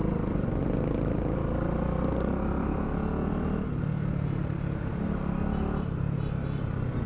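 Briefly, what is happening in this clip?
Motorcycle engine running steadily while riding at speed through traffic.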